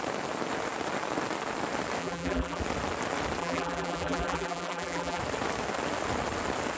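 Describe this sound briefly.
Heavy rain pouring steadily, a dense, even hiss of rain on the ground and roofs.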